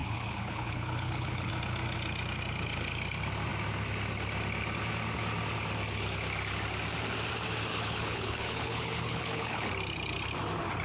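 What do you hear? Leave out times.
A farm tractor's diesel engine running steadily.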